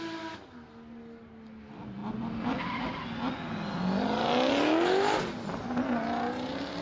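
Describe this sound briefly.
Drift cars sliding at full throttle, engines held high in the revs with tyres squealing and skidding. First a Toyota Chaser.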